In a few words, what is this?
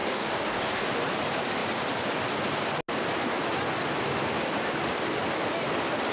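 river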